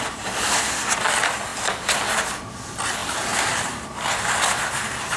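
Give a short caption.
Stiff mounting paper rustling and crinkling as a household iron slides over it and a hand smooths it flat, in irregular scratchy strokes.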